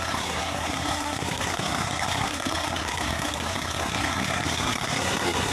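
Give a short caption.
Motorcycle engine running steadily, a constant low drone with an even hiss above it.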